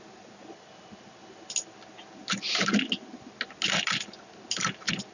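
Computer mouse and keyboard clicks: a handful of sharp clicks, with a short clatter of keys about two and a half seconds in and the loudest click about a second later.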